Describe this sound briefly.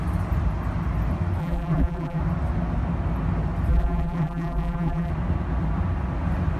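Inside a 2013 NABI 42-BRT transit bus cruising at freeway speed: a steady low drone from its Cummins Westport ISL G natural-gas engine mixed with tyre and road noise, without a break.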